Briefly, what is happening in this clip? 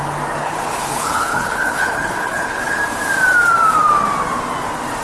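An emergency vehicle siren wailing faintly.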